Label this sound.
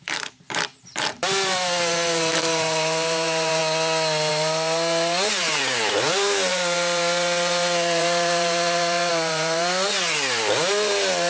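chainsaw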